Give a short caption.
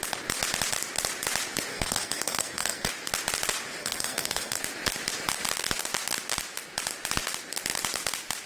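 Two ground fountain fireworks spraying sparks, crackling continuously with rapid pops.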